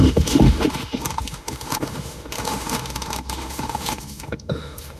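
Two loud knocks in the first second as a plastic drink cup is set down into a car's cup holder, followed by light clicking and crinkling of paper sandwich wrappers.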